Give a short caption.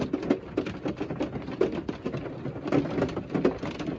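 Rain pattering on a parked Mercedes car's roof and body, heard from inside the cabin: a steady, dense run of small drop ticks.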